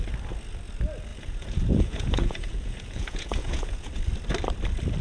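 Mountain bike riding over a rough trail: scattered rattles and knocks from the bike over a steady low rumble of wind on the microphone.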